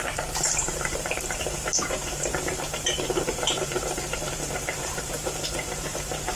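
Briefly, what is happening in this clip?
Batter-coated potato slices deep-frying in hot oil in a stainless steel pot: a steady bubbling crackle with scattered pops and a few sharper clicks.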